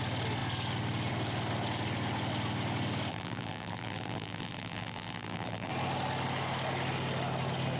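PZL-Świdnik Mi-2 helicopter in flight, its main rotor and twin turboshaft engines giving a steady, low drone.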